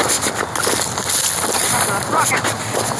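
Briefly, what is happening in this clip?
Footsteps walking over dry grass and dirt, an irregular series of soft steps, with faint voices in the background.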